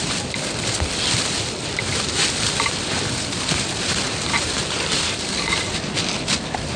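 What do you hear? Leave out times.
Spruce branches rustling and crackling as they are gathered and pressed together by hand, with many small sharp clicks from needles and twigs and a few short high chirps.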